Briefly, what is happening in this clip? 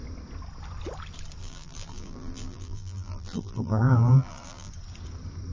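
Close-up splashing, clicks and rustling handling noise.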